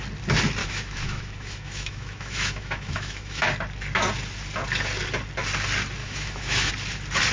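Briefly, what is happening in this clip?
Unpacking a tower fan from its cardboard box: crinkling of the clear plastic bag around the fan, mixed with scattered knocks and thumps of cardboard and the fan body being handled.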